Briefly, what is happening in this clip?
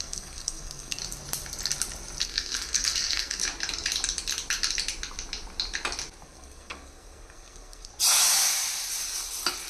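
Hot oil sizzling in a small iron tempering pan as mustard seeds and a dried red chilli fry, the seeds popping in a quick run of crackles.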